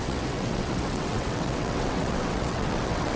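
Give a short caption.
Storm surf and rain: a steady rush of breaking waves and falling rain.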